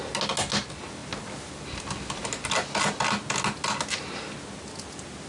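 Light, sharp clicks and taps from a small Phillips screwdriver working the base screws out of a laptop's plastic underside panel. A cluster of clicks comes near the start and a quicker run of them about halfway through.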